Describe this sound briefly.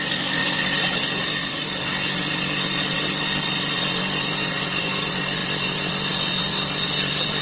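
CNC wood lathe running, its spindle turning a wooden blank while the planer and turning cutters take wood off in a steady whirring, hissing cutting noise.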